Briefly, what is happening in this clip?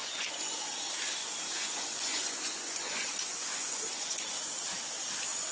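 Whole fish grilling in a wire mesh basket over charcoal embers.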